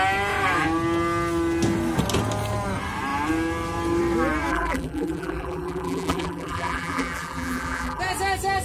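Cattle mooing: several long, drawn-out calls one after another, some overlapping. Near the end a higher, wavering call joins in.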